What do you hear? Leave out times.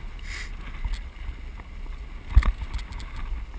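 Wind rumble on an action camera's microphone while a mountain bike rolls down a gravel road, with gravel crackling under the tyres and rattles from the bumps.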